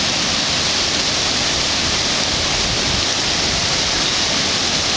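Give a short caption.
Whitewater rushing steadily through a river rapid: the constant hiss of churning water at a standing wave.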